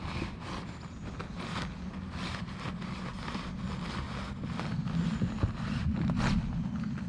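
Rustling and scraping of a DD hammock's fabric and suspension cord as it is handled and rigged between two trees, in many short bursts with a sharper scrape about six and a half seconds in, over a steady low hum.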